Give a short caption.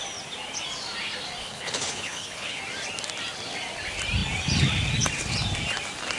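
Many small birds chirping and calling over a steady outdoor background.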